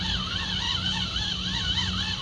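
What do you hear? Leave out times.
A siren-like warbling tone.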